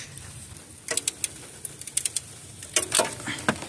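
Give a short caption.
Hand tools on a car's exhaust-bracket bolt: metal clicks and clinks as a wrench works a 14 mm bolt loose.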